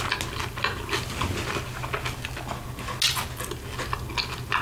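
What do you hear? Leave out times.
Close-up chewing of crisp lettuce salad.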